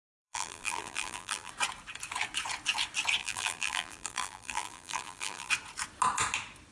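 A metal spoon stirring thick marinade in a ceramic bowl, clinking and scraping against the sides in quick, irregular strokes. It starts after a moment of silence, a louder knock comes near the end, and then it stops.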